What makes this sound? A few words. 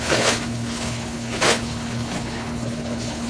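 hum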